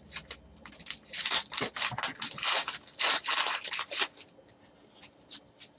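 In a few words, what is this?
card pack wrapper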